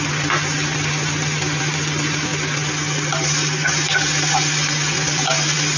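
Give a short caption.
Sliced onion and garlic frying faintly in oil in a nonstick pan.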